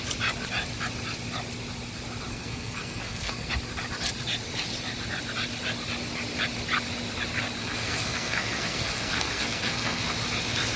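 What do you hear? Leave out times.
American Bully puppies whimpering and yipping in short, scattered high-pitched sounds.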